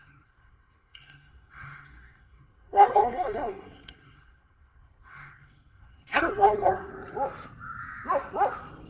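A dog barking in quick bursts: a run of barks about two and a half seconds in, and more from about six to eight and a half seconds in. Crows caw faintly in between.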